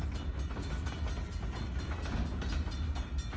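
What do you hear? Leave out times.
Open-top hopper cars of a freight train rolling past close by: a steady low rumble of steel wheels on rail, with a running clatter of wheel clicks.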